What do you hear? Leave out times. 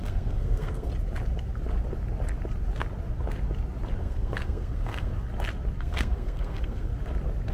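Footsteps on a paved path, a string of short irregular clicks and scuffs over a steady low rumble, with faint voices of people in the distance.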